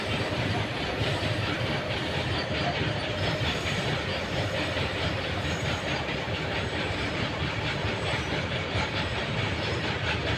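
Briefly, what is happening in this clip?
Freight train hauled by a back-to-back pair of WAG-9HC electric locomotives passing.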